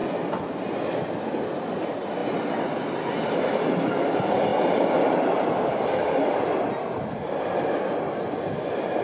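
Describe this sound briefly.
A mixed freight train's wagons rolling past at close range: a steady rumble of steel wheels on rail that swells and eases in turns as flat, open and covered wagons go by.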